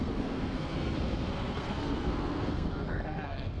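Yamaha R1 inline-four sport bike cruising steadily at highway speed, its engine under heavy, steady wind rush on the helmet-mounted microphone.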